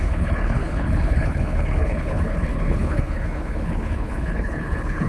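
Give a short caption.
Small outboard motor running at a steady speed, driving a sailing dinghy along in calm water.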